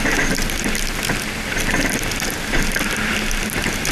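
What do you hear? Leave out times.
Monotype XV iceboat's runners sliding over snow-covered lake ice under sail: a steady hiss with frequent small ticks and crackles.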